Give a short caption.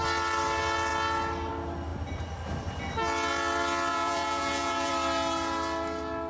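Diesel freight locomotive's air horn sounding a chord in a series of blasts, mostly long with a shorter one early on, as a loaded grain train sounds for a road grade crossing. A steady low diesel rumble and the rolling of the freight cars run beneath it.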